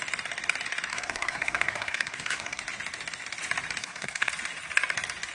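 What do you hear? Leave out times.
A long chain of dominoes toppling: a continuous rapid clicking clatter of tile against tile.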